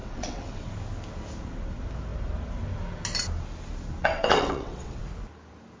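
A metal spoon clinking against a small ceramic bowl of salt, then a glass pot lid set down onto a cooking pot with a loud clatter about four seconds in, over a low steady hum that stops shortly after.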